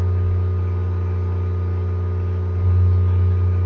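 Steady low electrical hum with several fainter overtones above it, a little louder from about three seconds in.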